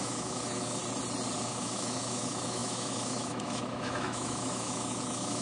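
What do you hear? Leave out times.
Airbrush blowing air in several short, loud hissing blasts to dust off a model car body.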